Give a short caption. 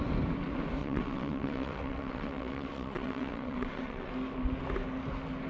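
Wind buffeting the microphone and tyres rolling over asphalt as a bicycle rides along a paved path, with a steady low hum through most of it and a few faint ticks.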